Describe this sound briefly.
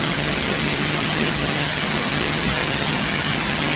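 Heavy rain falling steadily in a thunderstorm, an even hiss with a low rumble underneath.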